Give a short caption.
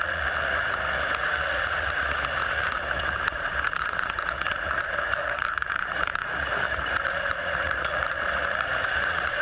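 IMCA Modified dirt-track race car's V8 engine running hard at racing speed, loud and steady with slight rises and falls, heard from inside the car's cockpit.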